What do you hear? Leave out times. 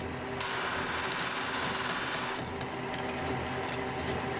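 A scissor-eye polishing stand's spinning abrasive wheel humming steadily while steel scissor eyes on a guide rod are pressed against it, giving a rasping grinding noise.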